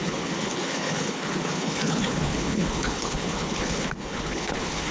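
Light rain falling on the surface of a muddy stream: a steady hiss of drops, with a few sharper single drop hits here and there.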